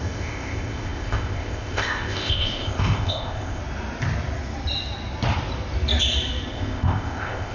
volleyball players in the CAU sporthall
Kiel, Germany, October 2009